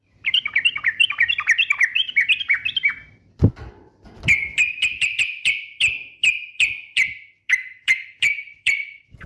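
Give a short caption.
Yellow-vented bulbul (trucuk) singing in fast, chattering bursts of rapidly repeated sharp notes.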